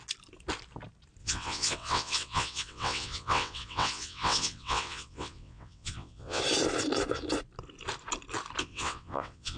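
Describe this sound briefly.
Close-miked chewing of crunchy food: many short crisp crunches in quick succession.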